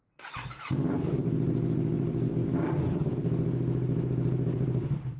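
Motorcycle engine running loudly at steady revs. It comes in suddenly with a rough burst about half a second in, holds an even note for about four seconds, then dies away near the end.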